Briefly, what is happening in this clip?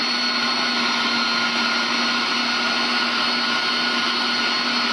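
Kenwood Pro 1400 electric meat grinder running steadily under load, mincing cod liver and shrimp, with a constant motor whine.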